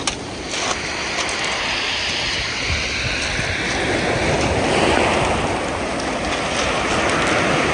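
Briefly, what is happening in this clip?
Black Sea surf breaking and washing up a pebble beach.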